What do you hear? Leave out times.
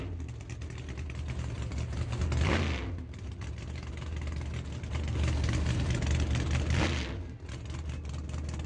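Drag-racing car engines idling with a deep, loud rumble.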